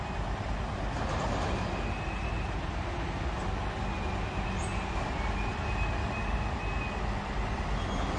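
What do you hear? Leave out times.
Heavy diesel truck engine running steadily.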